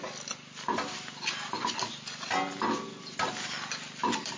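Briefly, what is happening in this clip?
Irregular metallic clinks and knocks as an alloy wheel is fitted back onto the hub and its lug nuts are handled and started on the studs by hand.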